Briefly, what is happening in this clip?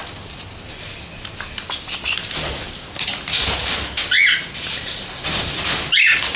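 Princess parrots rustling and crinkling gift-wrapping paper as they clamber over wrapped presents, with about four short high chirps from the birds along the way.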